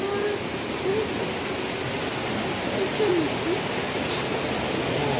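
A steady rushing noise, with faint distant voices over it.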